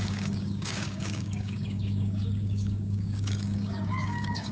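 A steady low hum, with faint crinkles and rustles of a plastic bag being handled. A short wavering tone comes in near the end.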